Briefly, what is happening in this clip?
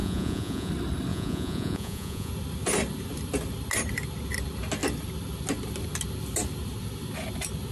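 Water poured from a bottle into a gooseneck kettle, with a few clinks of metal.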